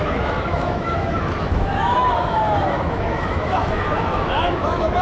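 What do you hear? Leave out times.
Hubbub of many voices talking and calling out at once in a crowded sports hall.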